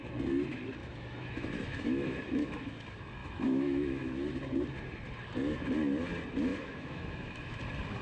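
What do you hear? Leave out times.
KTM 300 XC two-stroke single-cylinder dirt bike engine heard from on the bike, revving up and dropping back over and over as the throttle is opened and closed.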